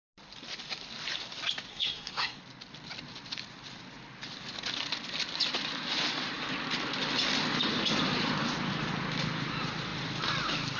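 Dry leaf litter rustling and crunching, with a few sharp crackles at first and a busier, steady rustle from about halfway on. A few short high squeaks near the end.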